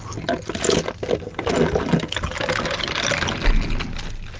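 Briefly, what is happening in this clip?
Soda drawn through a plastic straw from a paper cup, with wet mouth and swallowing sounds, picked up close on a sensitive microphone.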